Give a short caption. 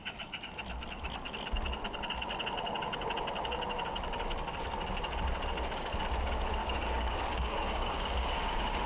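Small live-steam garden-railway locomotive running with its train: rapid rhythmic chuffing and clatter of wheels on the track, changing abruptly at cuts between camera positions.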